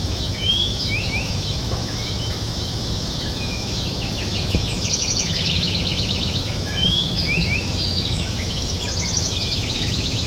Disc Golf Course, Mississinewa Lake State Recreation Area, Peru, IN, USA - Birdsong and cicadas at Mississinewa Lake
Sounds heard at the disc golf course, Mississinewa Lake State Recreation Area, Peru, IN 46970, USA. Part of an Indiana Arts in the Parks Soundscape workshop sponsored by the Indiana Arts Commission and the Indiana Department of Natural Resources. #WLD 2020